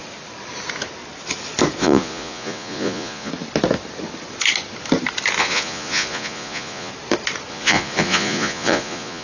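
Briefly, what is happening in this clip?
Scattered light clicks and taps from handling the tools and the freshly soldered wire and ring connector, over a quiet background.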